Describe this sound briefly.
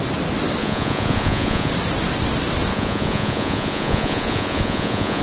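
Whitewater rapids churning around a kayak: a loud, steady rush of river water.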